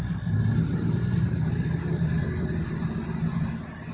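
Passenger train running along the track, heard from inside the carriage: a steady low rumble of the engine and wheels.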